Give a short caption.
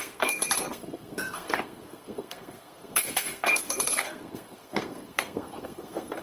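Hammer blows on a steel punch against the yoke of a propeller shaft, seating a new universal joint (cross joint). The metal strikes ring and come in several quick bursts, with lighter taps in between.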